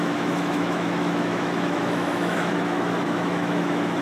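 A steady mechanical hum with a low two-tone drone, like a fan or ventilation running, and no distinct events.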